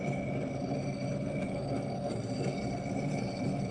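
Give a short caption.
Small battery-powered DC motor of a toy drawing machine running steadily, driving plastic gears that turn the paper disc and swing the pen arm, with a faint high whine that comes and goes over an even whir.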